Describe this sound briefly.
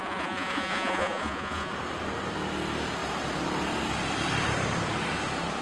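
Road traffic with motorcycles and cars passing. The engine and tyre noise runs on steadily and swells and fades as vehicles go by.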